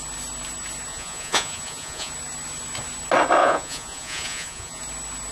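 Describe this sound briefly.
A few light clicks and taps of small objects being handled.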